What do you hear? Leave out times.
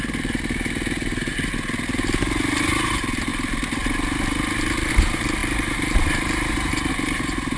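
Single-cylinder four-stroke engine of a 2005 Honda CRF450 dirt bike, heard from on the bike, its pitch rising and falling as the throttle is worked along the trail.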